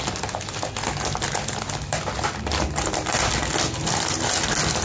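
Plastic courier mailer bag crinkling and rustling as hands press and slide over it, trying to get it open, with a louder burst of crackling about three seconds in.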